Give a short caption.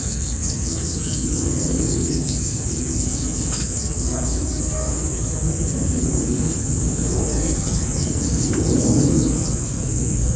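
Dusk ambience: insects trilling steadily at a high pitch, with scattered bird calls over a low background rumble.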